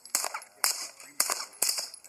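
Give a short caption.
Suppressed pistol shots through a .45-calibre Liberty Miranda suppressor.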